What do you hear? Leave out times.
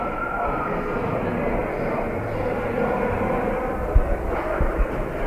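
Ice-rink arena ambience during a stoppage in play: a steady murmur of crowd and distant voices with general rink noise.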